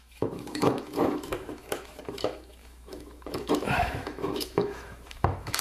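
Small clicks, taps and scrapes of a precision screwdriver and hand tools on a 3D printer's plastic hotend housing as its heater-block cooling fan is unscrewed, with parts knocking on the tabletop and a sharper knock near the end.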